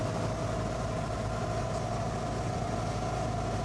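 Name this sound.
aircraft engine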